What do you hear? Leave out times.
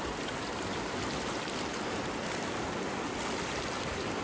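Fast, turbulent Chandrabhaga river rushing over rapids: a steady, unbroken noise of churning water.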